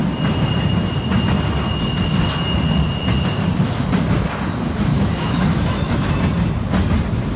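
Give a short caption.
Norfolk Southern freight train of loaded flatcars and autorack cars rolling past at steady speed, steel wheels rumbling and clattering over the rail joints of a diamond crossing. Thin high wheel squeals come and go a few times.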